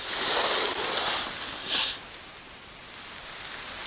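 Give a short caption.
Rustling of winter clothing and handling noise as the angler takes up a short ice-fishing rod.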